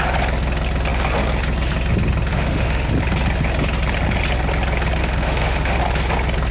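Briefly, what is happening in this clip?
Tractor engine running steadily with a deep, even hum, without let-up, as an engine sound for a toy tractor.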